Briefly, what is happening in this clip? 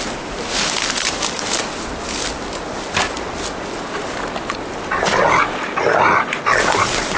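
Dry reed stems rustling and crackling as someone moves through them.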